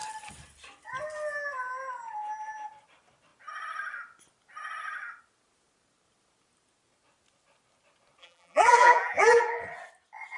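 Pet Qwerks Animal Sounds Babble Ball playing recorded animal calls as it is rolled inside a Hol-ee Roller cage ball. The calls come in short separate bursts, some with falling pitch, then stop for about three seconds, and the loudest call comes about eight and a half seconds in.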